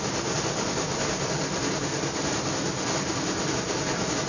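Steady hiss from Shay No. 5, a Lima-built 1905 geared steam locomotive.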